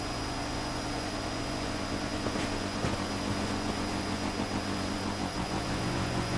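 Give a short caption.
Steady low buzz and hiss with a thin high whine: the noise of a weak long-distance TV signal taped on a VCR that could not decode its sound, so no programme audio comes through.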